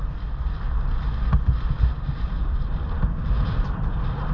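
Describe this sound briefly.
Wind buffeting the microphone of a moving e-bike, over the rumble and crunch of its tyres rolling on a gravel and dirt track, with a few sharp ticks of stones.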